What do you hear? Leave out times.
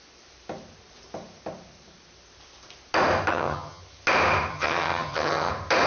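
Batoning a Fox Trakker kukri-style knife (6 mm thick N690Co steel blade) through a log: a wooden baton strikes the blade's spine to drive it down through the wood. After a few light taps.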